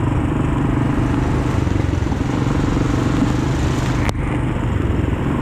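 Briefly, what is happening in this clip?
ATV engine running while riding along a rough dirt trail, with heavy low rumble.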